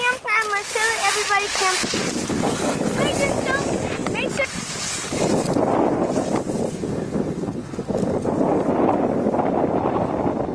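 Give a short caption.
Wind rushing over a camcorder microphone while skiing down a snowy slope, in swells that rise and fall with several abrupt changes.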